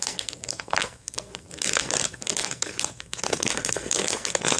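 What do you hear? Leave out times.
Crinkly wrapper of a blind-pack collectible dog tag being crumpled and pulled at in irregular bursts while it is worked open by hand, the pack proving hard to tear.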